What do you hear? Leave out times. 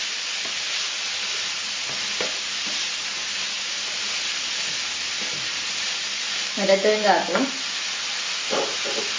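Grated cauliflower frying in oil in a nonstick pan: a steady sizzle, with a spatula scraping and tapping against the pan now and then as it is stirred.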